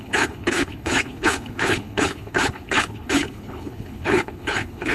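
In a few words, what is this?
ratchet wrench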